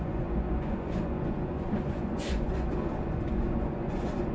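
Steady low rumble of a ship's machinery running, with a few brief handling noises from plastic storage crates about a second, two and a half seconds and four seconds in.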